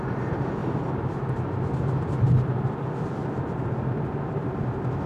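Steady road and engine rumble heard inside a car cabin cruising at motorway speed, with a brief low thump about two seconds in.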